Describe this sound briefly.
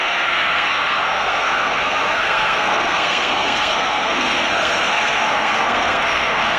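Jet airliner engines during landing: a steady, loud rush of engine noise with a faint high whine above it.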